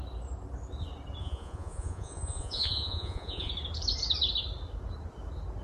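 Songbirds singing: scattered faint chirps, then a louder phrase of quick high notes from about three to four and a half seconds in. A low steady rumble runs underneath.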